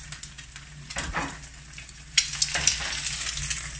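Eggs frying in hot oil in a nonstick pan, a fine crackling sizzle that turns suddenly louder and busier a little over halfway in.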